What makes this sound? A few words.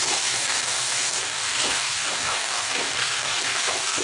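water tap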